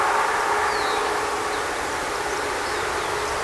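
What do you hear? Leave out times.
Boeing 737's twin jet engines during the landing roll: a steady rushing jet noise that grows gradually louder as the airliner comes down the runway toward the listener.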